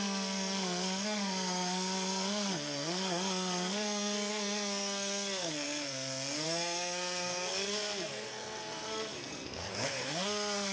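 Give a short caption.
Stihl two-stroke chainsaw cutting through conifer logs at full throttle. Its pitch sags as the chain bites into each cut and climbs again as it clears, over and over, with a few brief drops off the throttle.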